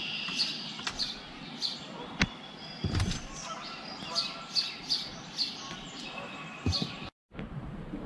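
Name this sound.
bird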